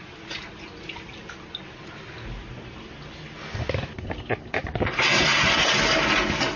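Knocks and thuds against a stainless steel sink from about three and a half seconds in, then loud rushing, splashing water for the last two seconds, as a wet cat being bathed takes fright.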